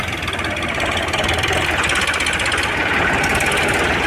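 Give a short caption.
Diesel farm tractor running as it pulls a trailer along a dirt lane.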